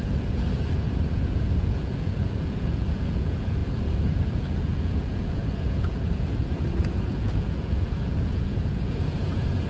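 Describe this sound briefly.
Steady low rumble inside an Airbus A380's cabin as the aircraft taxis onto the runway.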